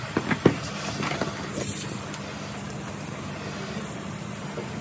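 Garden hose spray nozzle hissing steadily as the jet of water hits a sweaty horse's neck and shoulder, with a few short clicks and splashes in the first second and a half.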